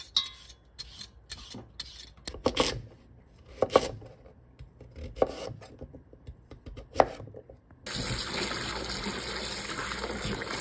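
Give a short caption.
Hand peeler scraping the skin off a sweet potato, a quick run of scrapes and clicks.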